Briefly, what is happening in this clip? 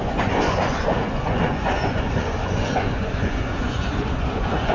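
Empty passenger coaches rolling past on the track, their wheels clattering over the rails with scattered clicks and knocks.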